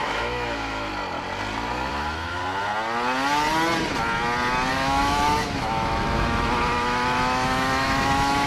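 Honda NSR 125 two-stroke single-cylinder engine pulling away and accelerating through the gears: the engine note dips, then climbs, drops sharply at two upshifts, and climbs slowly again. Wind buffets the microphone, which has lost its foam windscreen.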